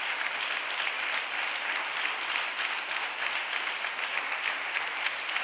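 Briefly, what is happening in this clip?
Senators applauding: steady, dense clapping from a seated audience.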